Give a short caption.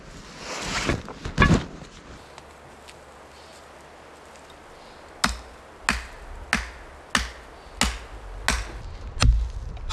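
Hatchet chopping wood.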